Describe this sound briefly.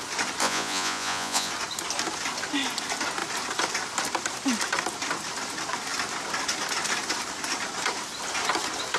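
Light rain hissing steadily with many scattered sharp ticks of drops, and a bird calling faintly a few times.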